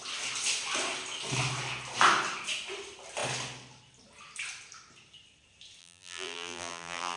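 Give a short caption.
Bath water splashing and sloshing in irregular bursts as it is played in, with two sharper, louder splashes.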